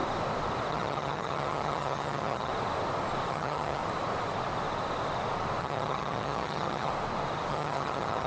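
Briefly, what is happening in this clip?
Punctured lithium-ion cell phone battery hissing steadily as it vents hot smoke after being shorted and cut with a knife blade.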